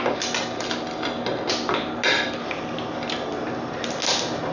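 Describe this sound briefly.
Cooked Dungeness crab shell cracking and snapping as the body is pulled apart by hand to get at the meat: a series of sharp cracks.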